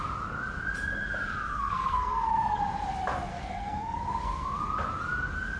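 Emergency vehicle siren in a slow wail, its pitch rising and falling about once every five seconds, with a couple of light knocks about a half and two and a half seconds in.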